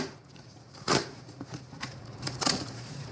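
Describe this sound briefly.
Plastic packing tape on a cardboard box being ripped open by hand, a string of irregular sharp crackles and tearing sounds.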